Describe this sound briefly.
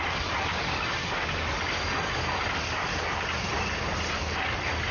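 Baldwin 2-8-2 steam locomotive OP&E No. 19 moving with its passenger train: steam hissing and wheels clicking over the rails.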